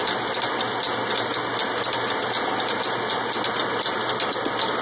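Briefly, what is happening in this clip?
Several vintage mechanical clocks ticking together, a steady run of overlapping ticks.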